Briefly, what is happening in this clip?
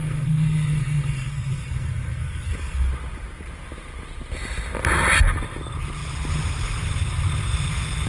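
Airflow buffeting a GoPro camera's microphone in flight under a paraglider: a steady low rumble.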